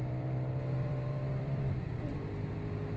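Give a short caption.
Cabin sound of a 2009 Audi RS4's V8 accelerating hard on a race track. Its engine note climbs in pitch and drops back at each upshift, over tyre and road noise.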